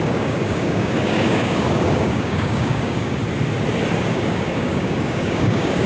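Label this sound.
wind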